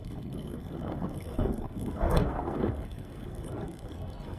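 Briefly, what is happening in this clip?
A bicycle ridden at speed through city streets: a steady rumble of road and rushing air on the microphone, broken by frequent rattles and knocks as the bike goes over bumps.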